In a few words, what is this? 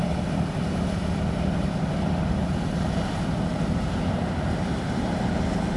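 ship engine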